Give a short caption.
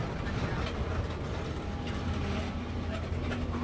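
Freight train of tank cars rolling past close by: a steady rumble of wheels on rail with repeated clicks as the trucks cross rail joints.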